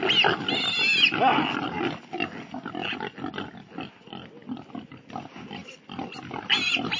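Wild boar piglet, held upside down, squealing loudly: one series of high squeals in the first second or so, a quieter stretch, then repeated squeals again near the end.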